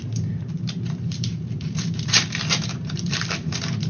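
Foil trading-card pack wrapper being torn open and crinkled by hand: a quick run of crackling rustles, thickest in the middle stretch.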